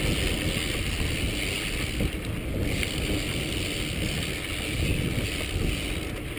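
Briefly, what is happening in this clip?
Mountain bike ridden fast along a dirt singletrack.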